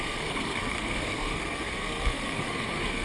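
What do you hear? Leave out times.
Mountain stream rushing over rocks in a small whitewater cascade, a steady, unchanging rush of water close to the microphone.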